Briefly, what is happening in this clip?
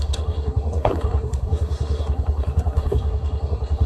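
A small engine runs steadily, a low pulsing drone, with a few short slurps of noodles on top.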